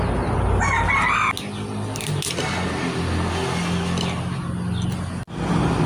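A rooster crowing once, about half a second in, over a steady low hum, followed by a couple of sharp clicks.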